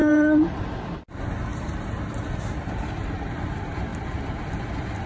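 Bark clams simmering in their broth in a pan on the stove: a steady, even hiss with a low rumble underneath.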